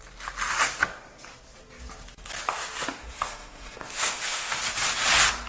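Paper facing being peeled off corrugated cardboard: a few faint tearing rasps, the longest about three and a half seconds in.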